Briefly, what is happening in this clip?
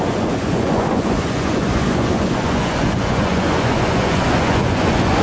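The flooded Big Sioux River rushing over the falls and rapids in a steady, loud wash of water noise, with wind buffeting the microphone.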